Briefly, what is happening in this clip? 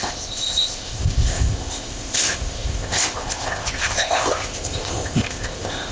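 Water splashing and dripping in a plastic tub as a puppy is washed by hand.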